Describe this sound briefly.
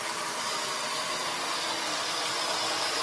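Model railway trains running on the layout's track: a steady mechanical whirr of small locomotive motors and wheels on rail.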